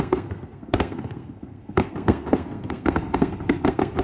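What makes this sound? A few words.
fireworks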